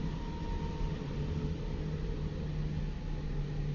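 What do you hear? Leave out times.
Siemens Desiro ML (class 460) electric multiple unit running, heard from inside through an open window: steady wheel and wind rumble with a traction-motor whine falling slowly in pitch as the train slows.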